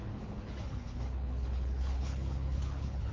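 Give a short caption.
Cummins diesel engine of an Alexander Dennis Enviro 500 MMC double-deck bus under way, heard from inside the cabin: a loud, low drone that drops away briefly a few times as the bus shifts gear or eases off, along with road and body rattle.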